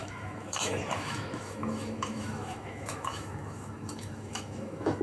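Light taps and scrapes of a small bowl against a mixing bowl as chopped ingredients are tipped and pushed out into it. There is a sharp tap under a second in, a few fainter clicks, and a louder knock near the end.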